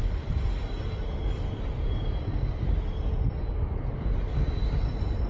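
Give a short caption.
Distant ACC-class C44aci diesel-electric locomotive approaching with a freight train.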